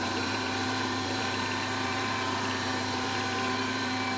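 Wolf Precision Valve Refacer running steadily: the grinding-wheel motor and the slowly turning motorized valve spindle give an even hum with several steady tones. The valve is not yet touching the wheel, so there is no grinding.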